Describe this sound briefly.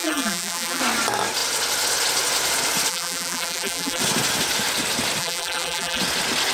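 Sliced onions and bell peppers sizzling in a large aluminium pot, with a spatula scraping and tapping against the pot as they are stirred.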